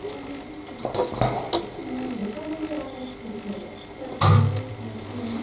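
Plastic model-kit sprue handled in the fingers: light clicks and taps of the hard plastic frame and parts, with one louder short knock about four and a half seconds in.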